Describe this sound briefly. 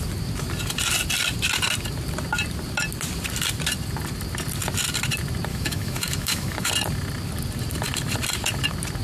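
Food being prepared by hand: scattered small clicks and knocks as chopped fish roe and herbs are handled and scraped into a metal pan with a cleaver.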